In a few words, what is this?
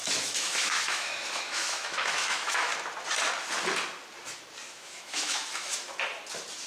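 paper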